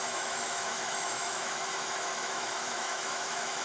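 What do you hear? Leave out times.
Router spindle of a small CNC mill running steadily at high speed, its fine bit milling a clear plastic block.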